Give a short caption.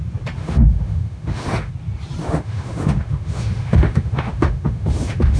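Bed being made by hand: fabric rustling as a fitted sheet is smoothed and pillows are handled.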